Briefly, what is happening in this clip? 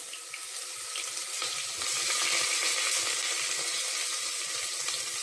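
Sliced onions sizzling in hot mustard oil in an aluminium pressure cooker, a steady frying hiss.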